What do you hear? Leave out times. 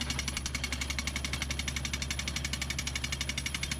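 Soil drill rig running: a steady engine hum under a rapid, even knocking.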